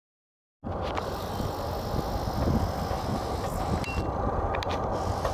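Silence for about a second, then the low, steady rumble of an approaching diesel freight train led by a GE AC44CW locomotive, mixed with outdoor noise.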